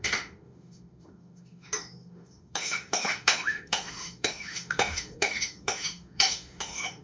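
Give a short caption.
Spoon scraping thick curd out of a stainless-steel bowl into a steel pot: a few scattered clinks.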